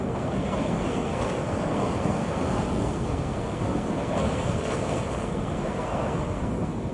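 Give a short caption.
Steady outdoor noise of wind on the microphone and water washing, with no distinct engine tone or event standing out.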